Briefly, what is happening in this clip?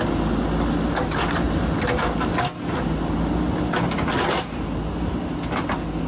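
JCB 3DX backhoe loader's diesel engine running steadily as the backhoe bucket scrapes and knocks against rocks and soil.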